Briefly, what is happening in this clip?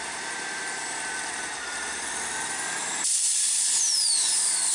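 Class 158 diesel multiple unit pulling away, its underfloor diesel engines working.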